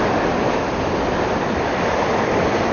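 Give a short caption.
Ocean surf washing steadily against shoreline rocks.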